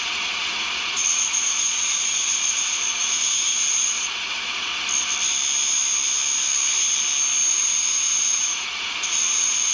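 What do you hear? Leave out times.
Cincinnati No. 2 tool and cutter grinder running steadily while a brazed carbide tool is hand-ground against the wheel.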